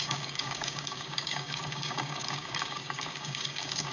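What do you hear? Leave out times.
Fire crackling: a steady hiss with frequent sharp crackles and pops, over a steady low hum.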